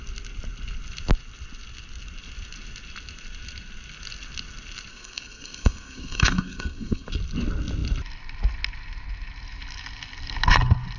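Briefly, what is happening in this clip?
Underwater sound picked up by a diving camera: faint crackling with a few sharp clicks.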